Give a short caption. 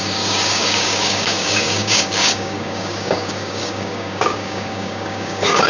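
Aerosol cleaner sprayed onto the oil-soaked transmission case of a Toyota Land Cruiser 40 to wash off leaked transmission oil.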